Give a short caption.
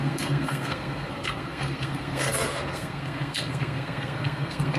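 A person chewing a mouthful of pecel, boiled sweet potato leaves.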